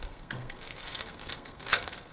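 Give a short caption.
Foil trading-card pack wrappers being torn open and crinkled by hand, with cards slid out and handled: a string of short, irregular rustles and crinkles.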